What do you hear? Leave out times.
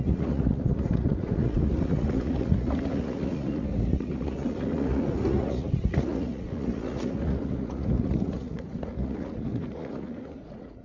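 Wind buffeting the camera microphone and tyres rolling over dirt singletrack as a mountain bike descends at speed, with a few sharp clicks and knocks from the bike.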